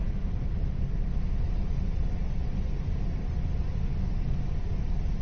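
A steady low rumble of background ambience, even throughout, with no distinct events.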